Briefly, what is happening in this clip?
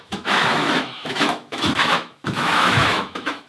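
Rough scraping and rubbing strokes with knocks between them, from tools worked on a plywood subfloor.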